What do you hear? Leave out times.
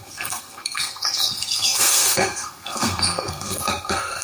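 Close-up eating sounds: fried cireng (tapioca fritters) being picked from a glass plate and chewed, with a run of small clicks and taps of fingers and food on the glass.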